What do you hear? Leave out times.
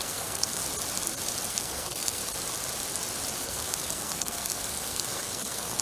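Steady rain falling: an even hiss dotted with many small drop ticks.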